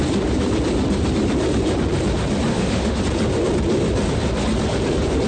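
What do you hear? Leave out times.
Steam locomotive running at speed, heard from a carriage window just behind it: a steady rush of rapid exhaust chuffs mixed with wheel-on-rail rumble and wind on the microphone.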